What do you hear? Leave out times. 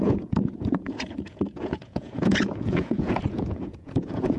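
Paddling on a stand-up paddleboard, heard through a phone in a waterproof case hung around the paddler's neck.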